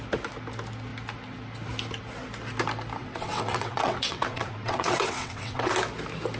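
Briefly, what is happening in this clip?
Small plastic toy accessories and their packaging being handled.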